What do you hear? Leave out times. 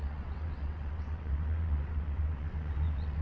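Road traffic: a steady low rumble of passing vehicles.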